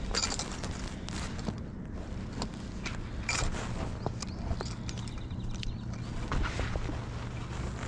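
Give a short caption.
Irregular knocks, clicks and rustles of a caught bass and fishing gear being handled in a plastic fishing kayak, over a steady low hum.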